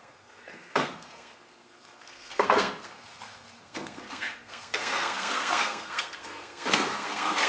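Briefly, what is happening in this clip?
Wooden pallet being handled.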